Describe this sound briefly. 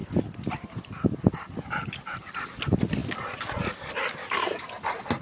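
A dog barking in short bursts at intervals, with quieter stretches between.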